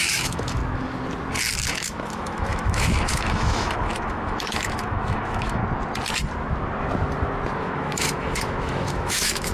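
A climber's movement noise on via ferrata rock, picked up by a body-worn camera: a short hissing scrape every second or so, with a steady low rumble underneath.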